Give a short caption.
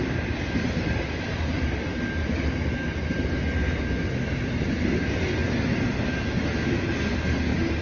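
Long intermodal freight train of container wagons passing close by at speed: a steady heavy rumble and clatter of wheels on the rails, with a thin wheel squeal coming and going.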